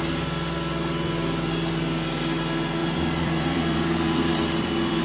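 iRobot Roomba i7 robot vacuum running a cleaning cycle: a steady motor hum with a low drone over the whir of its suction.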